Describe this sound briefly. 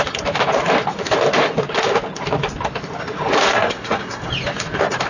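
Plastic vacuum-storage bag packed with clothes crinkling and rustling irregularly as it is handled and pressed down.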